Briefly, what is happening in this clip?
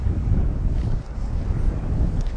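Strong wind buffeting the camera microphone.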